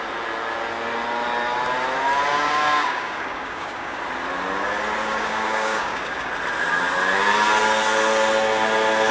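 Engine accelerating. Its pitch climbs for about two seconds, drops about three seconds in as at a gear change, then climbs again and settles to a steady pitch near the end.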